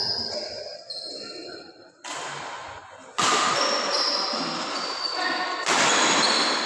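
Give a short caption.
Badminton doubles rally in a large hall: sharp racket hits on the shuttlecock and squeaking court shoes.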